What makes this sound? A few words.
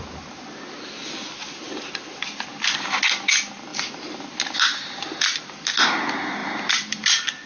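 lighter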